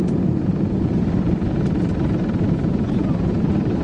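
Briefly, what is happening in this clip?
Cabin noise of an Airbus A319-132 at takeoff thrust, heard from a seat beside the wing: its IAE V2500 engines make a loud, steady rumble with a faint thin whine, through the takeoff roll and into the climb.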